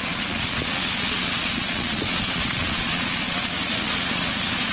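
Garden fountain running: frothy water jets from the nozzles and a sheet waterfall splashing steadily into a shallow pool.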